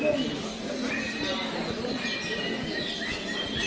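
Market background ambience: indistinct, distant voices and a low steady murmur.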